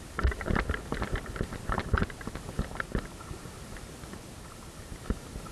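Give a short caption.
Kayak paddle strokes: a double-bladed paddle dipping and splashing.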